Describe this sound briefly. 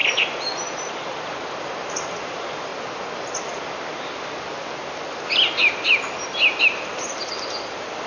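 Forest songbirds calling and singing in short, scattered chirping phrases over a steady faint background hiss.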